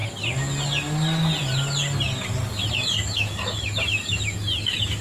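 Birds chirping busily: many short, high, falling chirps in quick succession, over a steady low hum. A low droning tone rises and falls during the first couple of seconds.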